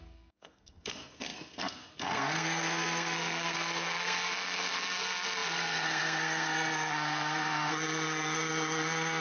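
Small nitro glow engine of an RC monster truck catching after a few brief sputters, then running at a steady high-pitched buzz. Near the end the revs creep up and then fall away as the engine dies: a fuel-line pinch test, where a short rise before quitting shows the low-speed needle is set about right.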